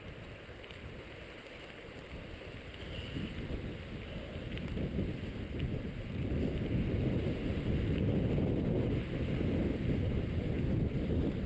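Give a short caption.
Mountain bike descending a gravel track at speed: wind rushing over the camera's microphone and tyres rolling over gravel.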